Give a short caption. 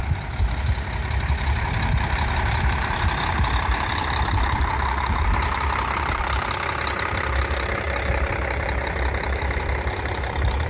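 Single-car KiHa 40 diesel railcar's engine running with a steady low rumble.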